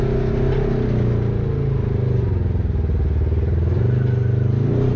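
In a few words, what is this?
UTV engine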